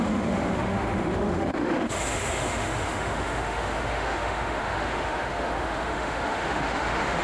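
Jet engine noise from a Boeing 777-200ER's Rolls-Royce Trent 800 turbofans as the airliner moves along the runway: a steady rushing roar. About two seconds in, the sound changes abruptly to a thinner, hissier roar.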